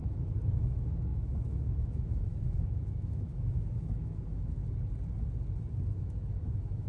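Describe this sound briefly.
Car driving on a rain-soaked highway, heard from inside the cabin: a steady low rumble of road and engine noise with a hiss of tyres on the wet road and rain.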